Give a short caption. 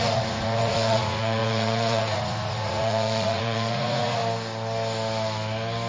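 Petrol string trimmer running continuously as it cuts grass.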